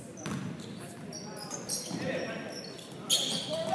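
A basketball being dribbled on a hardwood gym floor, with sneakers squeaking in short high chirps and players' voices.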